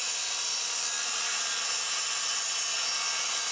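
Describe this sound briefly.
Circular saw running steadily under load as it cuts along plywood, shaving the veneer off a thin strip.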